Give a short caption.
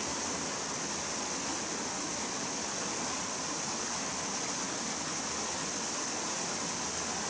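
Water spilling over a low weir and rushing through a rocky mountain stream.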